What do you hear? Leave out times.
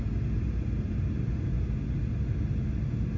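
Steady cabin noise inside a Boeing 737-800 on approach, heard from a window seat over the wing: a loud low rumble of airflow and the CFM56 turbofan engines, with a few steady tones above it.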